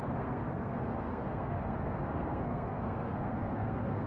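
Steady road noise of a moving car: a low hum under an even rush that neither rises nor falls.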